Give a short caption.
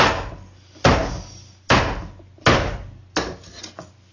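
Meat cleaver chopping raw chicken breast on a wooden chopping block.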